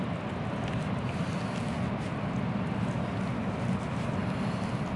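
Steady low rumble of wind buffeting the microphone, holding an even level with no breaks.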